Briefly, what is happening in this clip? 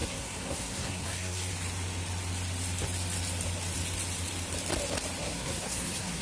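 Electric arc welding on a steel air compressor tank: the arc crackles and sizzles like frying, over a steady low mains hum.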